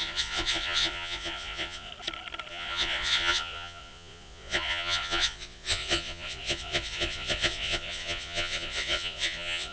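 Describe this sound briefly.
Water rushing past an underwater fishing camera housing as it is pulled through the water behind a lure, a steady hiss with a faint hum and scattered ticks.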